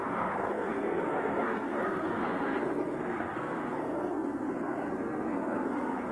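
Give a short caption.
A jet fighter's engine noise as it manoeuvres overhead.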